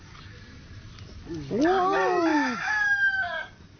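A rooster crowing once: one long crow that starts about one and a half seconds in and lasts about two seconds, rising and then falling in pitch.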